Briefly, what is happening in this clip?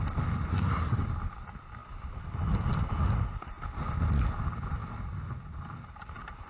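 Snowboard sliding and carving over machine-groomed man-made snow, heard from a camera mounted on the board's nose.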